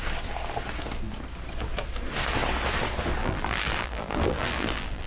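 Irregular rustling and soft knocks from people moving about, over a low steady hum.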